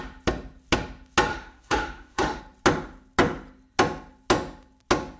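Hammer tapping a car's front wishbone up from below, driving the new ball joint stud into the steering knuckle: about thirteen even, sharp strikes, roughly two a second, each ringing briefly.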